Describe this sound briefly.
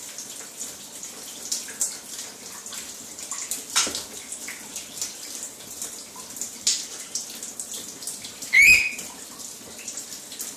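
Shower spray hissing steadily over a bird perch.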